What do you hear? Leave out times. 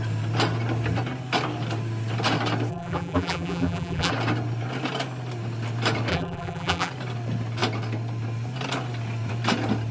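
L&T Komatsu crawler excavator's diesel engine running steadily under load.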